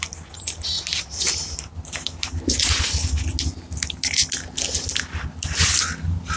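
Close-up mouth sounds of a person eating MRE cheese spread: quiet, irregular wet smacks and chewing clicks.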